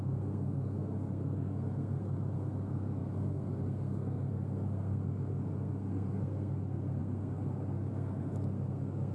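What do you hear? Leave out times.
Steady drone of an ATR turboprop airliner's engines and propellers in flight, heard from inside the cabin: a constant deep hum from the propellers over a noisy rush.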